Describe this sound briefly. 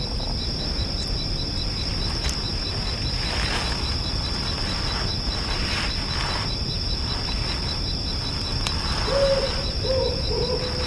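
Desert ambience of insects: a steady high insect drone and an evenly pulsing cricket chirp.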